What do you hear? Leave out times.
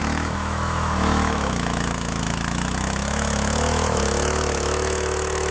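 Small garden tractor engine running under load in thick mud. It holds a steady note, and its pitch drops and picks up again a few times.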